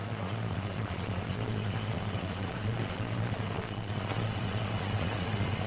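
Steady low mechanical hum with a constant rushing noise, the drone of kitchen machinery such as a ventilation fan, with a couple of faint light clicks about three and a half to four and a half seconds in.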